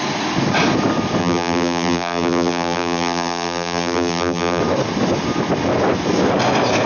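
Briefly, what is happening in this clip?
Heavy demolition of a concrete water tower: a hydraulic breaker on a Komatsu PC220LC excavator hammering the wall while material handlers tear at it, concrete cracking and falling, over diesel engines running. Loud and continuous.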